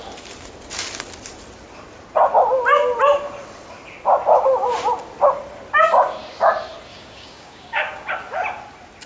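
Hunting dogs barking and yelping in about four short bouts, the calls high and wavering in pitch.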